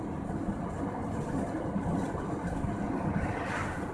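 Steady road noise inside a moving car's cabin: tyres rolling on asphalt with the low hum of the engine, and a brief swell of hiss near the end.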